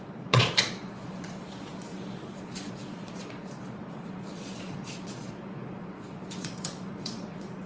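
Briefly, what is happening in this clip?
Scissors cutting paper.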